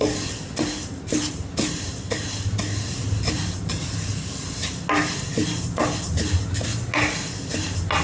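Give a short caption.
Wooden spatula stirring dry-roasting sesame seeds in a metal kadhai: the seeds rustle and scrape along the pan.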